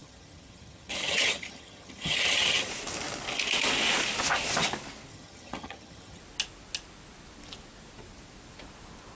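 Rustling and handling noises in a quiet room: two bursts of rustling with sharp clicks in them, then a couple of single clicks about six and a half seconds in.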